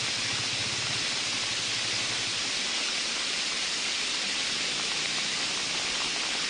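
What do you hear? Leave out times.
Steady hiss of heavy rain falling.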